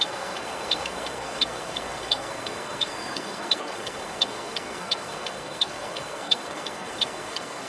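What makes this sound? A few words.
ticking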